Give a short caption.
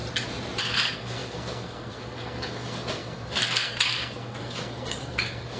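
A butcher's knife scraping and cutting as beef rib meat is carved off the bone, with scattered metallic clinks and clatter. A steady low hum runs underneath.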